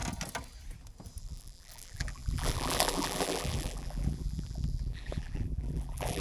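Hooked fish thrashing and splashing at the water's surface beside the boat as it is brought in to be grabbed. There are two bursts of splashing, about two and a half seconds in and again near the end.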